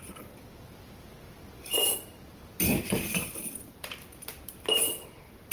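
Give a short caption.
Metal spoon scooping dried juniper berries from a glass jar and tipping them into a small glass jar: a string of separate clinks and scrapes of spoon on glass, a few with a short glassy ring, with the dry berries rattling into the jar.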